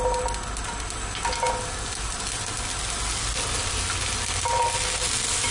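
Diced onion dropped into hot oil in a cast-iron skillet, sizzling and crackling with many small pops. The sizzle thickens and grows a little louder toward the end. A few brief ringing tones sound near the start, about one and a half seconds in and about four and a half seconds in.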